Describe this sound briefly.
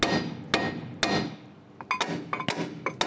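Hammer blows ringing off the steel steering knuckle at the base of a 2005 Mazda 3's front strut, knocking the rust-stuck strut loose.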